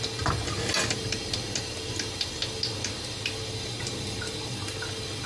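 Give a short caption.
Cooking oil poured in a thin stream from a plastic bottle into a frying pan.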